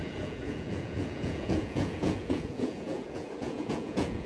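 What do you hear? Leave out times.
KRL Commuter Line electric train running into the station past the platform, its wheels clicking over the rail joints.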